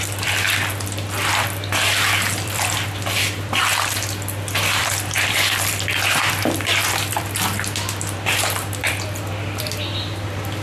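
A hand squelching and turning fish pieces coated in a wet chilli-masala marinade in a plastic bowl, in irregular squishy strokes.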